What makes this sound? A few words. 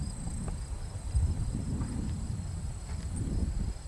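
cricket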